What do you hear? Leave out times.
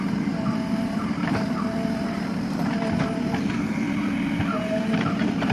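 JCB 3DX backhoe loader's diesel engine running steadily while it digs and moves soil.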